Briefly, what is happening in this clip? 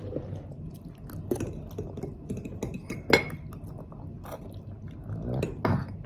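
A toddler chewing spaghetti, with a metal fork clicking and clinking against a ceramic bowl.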